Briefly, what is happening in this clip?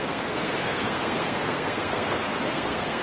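Steady rush of the Iguazú Falls waterfalls: a dense, even hiss of falling water with no breaks.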